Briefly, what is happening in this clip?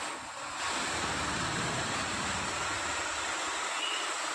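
High-pressure washer with a 10 hp motor, rated at 300 bar, running with a loud steady hiss of the water jet over the hum of the motor and pump.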